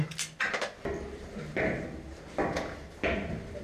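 Footsteps on a debris-strewn floor and stairs: a string of separate scuffs and knocks, one roughly every three-quarters of a second, with small clattering bits underfoot.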